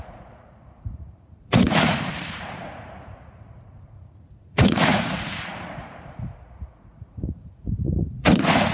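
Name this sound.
rifle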